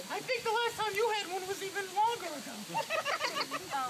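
A person's voice making high-pitched, wordless vocal sounds, the pitch sliding up and down.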